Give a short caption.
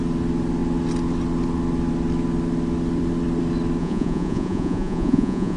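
Steady low hum made of several even tones.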